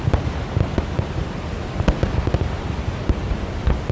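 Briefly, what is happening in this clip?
Fireworks display.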